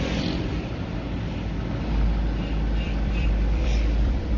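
Truck engine heard from inside the cab while driving, a steady low rumble that grows louder about two seconds in. A few short higher-pitched sounds come over it near the end.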